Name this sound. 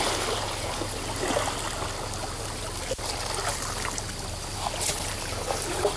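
waves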